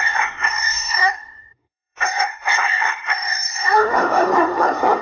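A rooster crowing twice, each crow about a second and a half long, followed by a noisier stretch of clucking-like calls.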